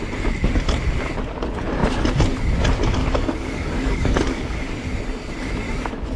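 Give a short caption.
Mountain bike rolling downhill on a dry, rocky dirt trail: a steady low rumble of tyres and wind on the microphone, with scattered knocks and rattles as the bike runs over stones.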